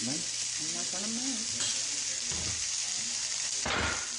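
Sesame-crusted tuna steaks searing in a cast-iron skillet, a steady sizzle, with one sharp knock about three and a half seconds in.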